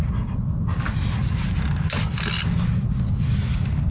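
Ratchet with a 10 mm socket turning out the bolts of a timing belt cover: a few sharp clicks and a short rasping ratchet run about halfway, over a steady low rumble.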